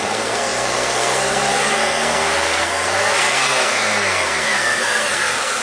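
A motor vehicle driving past. Its engine and road noise build to a closest pass about three and a half seconds in, then drop in pitch and fade.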